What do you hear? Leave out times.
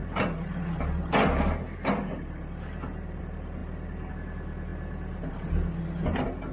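Backhoe's diesel engine running steadily as its hydraulic boom and bucket dig, with scattered sharp clanks and knocks from the arm.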